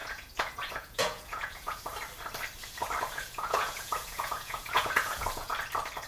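Hot cooking oil crackling and popping in a lidded pot, a fast, irregular run of small pops: the oil is hot enough to fry in.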